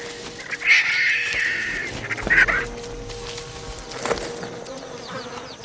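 Vultures squabbling at a carcass: harsh, squealing calls, loudest about a second in and again a little later, with a few sharp knocks and scuffles among them.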